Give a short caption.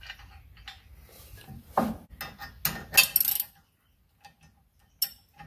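Scattered small metal clinks and knocks as bolts, nuts and a metal skid plate are handled and threaded in by hand.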